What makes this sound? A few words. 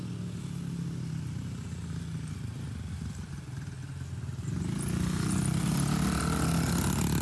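dirt bike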